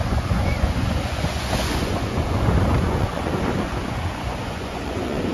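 Sea surf breaking and washing up a sandy shore, with gusty wind buffeting the microphone in a heavy, fluttering rumble.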